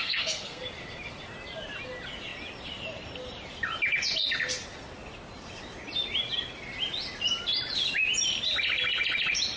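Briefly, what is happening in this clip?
Songbirds singing.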